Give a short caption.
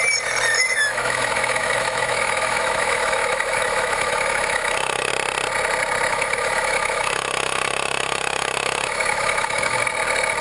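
66/80cc Chinese two-stroke bicycle motor kit running steadily while under way.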